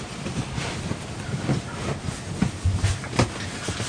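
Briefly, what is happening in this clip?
A person shifting about and lying down on a cushioned bench seat: rustling of clothes and upholstery with irregular soft bumps.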